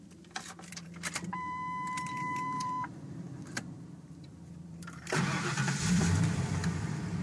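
A few clicks of the key in the ignition, then a steady warning beep for about a second and a half. About five seconds in, the 1996 Ford Explorer's 5.0L V8 cranks, catches almost at once and settles into a steady idle.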